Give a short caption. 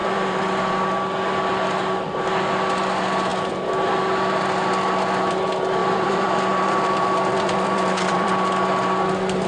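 Ryobi 40-volt Vac-Attack cordless leaf vacuum and mulcher running steadily, a fan whine over rushing air, as it sucks up maple seeds from the gutter and lawn. A few sharp ticks come through along the way.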